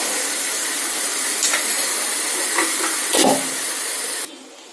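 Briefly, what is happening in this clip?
Cabbage and potatoes frying in a pan, a steady sizzle, with a spoon scraping and clinking against the pan as the food is stirred.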